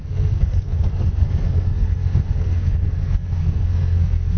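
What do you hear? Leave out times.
A vehicle engine drones loudly and steadily, heard from inside the moving vehicle's cabin, with a lot of road and rattle noise over it. The drone dips briefly a few times.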